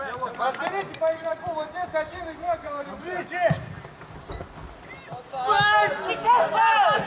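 Footballers calling and shouting to each other during play on an open pitch. The voices get louder and higher-pitched in the last couple of seconds. There is a single sharp thud about halfway through.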